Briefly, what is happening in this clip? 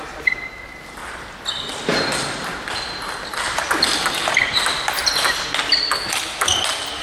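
Table tennis balls clicking on tables and bats in an echoing hall, in irregular runs of sharp knocks, many with a short high ping.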